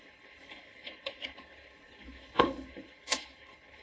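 Workshop handling noise: light clicks of metal screws being handled, then two sharp knocks about a second apart as parts are set against an MDF disc on a wooden workbench.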